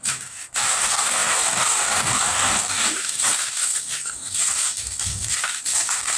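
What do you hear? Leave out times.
Plastic shop bag and clear plastic clothing packaging rustling and crinkling as clothes are pulled out and handled, with sharp crackles now and then.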